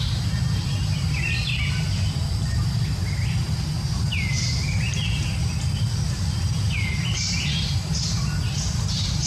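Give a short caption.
Small birds chirping, with many short, quick calls and hooked notes repeated throughout, over a thin steady high tone and a low, even background rumble.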